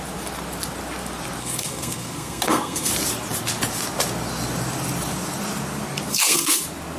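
Masking tape ripped off the roll in two quick pulls about six and a half seconds in, after one shorter, sharp sound near the three-second mark. A steady low hum runs underneath.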